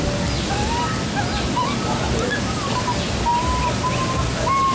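Birds chirping: many short, thin whistled notes, a few each second, some rising or dipping, over a low rumble.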